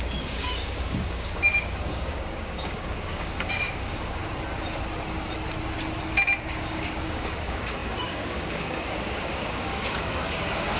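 Volvo B9TL double-decker bus's 9-litre diesel engine idling with a steady low rumble. Three short high beeps sound a couple of seconds apart.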